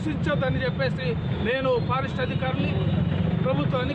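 A man speaking continuously, over a steady low rumble of background noise.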